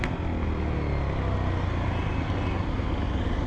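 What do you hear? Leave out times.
KTM Duke 390's single-cylinder engine running through an aftermarket Greasehouse Grunt V2 exhaust as the bike is ridden at low speed.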